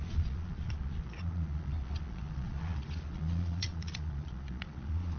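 Light metallic clicks and taps of a carburetor float bowl and its nut being handled and threaded together by hand, over a steady low rumble. A quick cluster of clicks comes about three and a half seconds in.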